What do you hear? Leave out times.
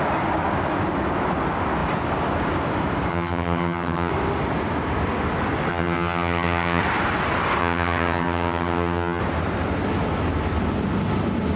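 Freight train of autorack cars rolling steadily across a railroad overpass: continuous noise of wheels on rail.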